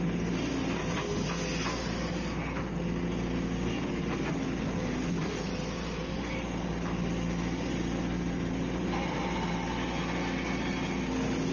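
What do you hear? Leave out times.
SANY SY215C hydraulic excavator's diesel engine running steadily under working load, its tone shifting as the hydraulics move the boom and bucket to dig and lift wet mud.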